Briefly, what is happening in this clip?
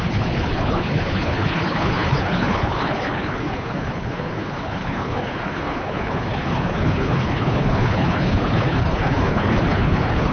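Rushing water of a wide cascading waterfall.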